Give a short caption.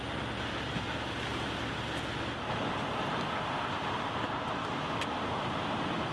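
Fire engine running steadily.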